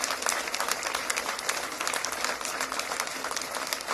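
Crowd of uniformed troops applauding, with many hands clapping densely and steadily.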